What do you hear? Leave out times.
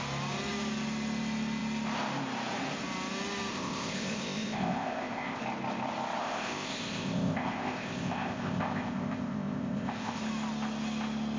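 Chainsaw running up in the tree, revving up and down again and again.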